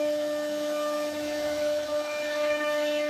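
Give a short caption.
CNC router spindle running with a steady high-pitched whine and hum while it carves a wooden panel.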